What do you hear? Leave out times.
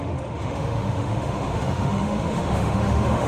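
Diesel engine of a city route bus running, heard from inside the bus with road and cabin noise.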